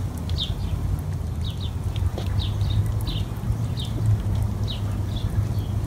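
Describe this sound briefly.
A bird chirping over and over.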